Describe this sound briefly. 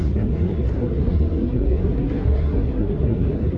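New York City subway train running along the track into the station, a loud, steady low rumble with brief patches of hiss.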